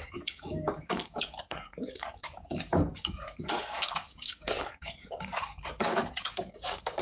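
Close-miked wet eating sounds from people eating rice and chicken curry with their hands: squishing as fingers mix rice into curry, with chewing and lip smacks in an irregular patter of small clicks. A sharper knock comes about two and a half seconds in.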